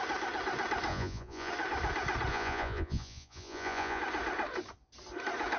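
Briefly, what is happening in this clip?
Graco Magnum electric airless paint sprayer running: its piston pump chatters fast and evenly under a loud hiss while primer is sprayed.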